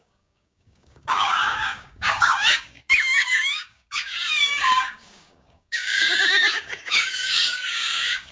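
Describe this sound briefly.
A pet animal crying out again and again.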